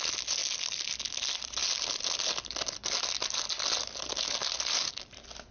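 Plastic packaging crinkling and rustling as small toy accessories are handled and unwrapped, stopping abruptly about four and a half seconds in.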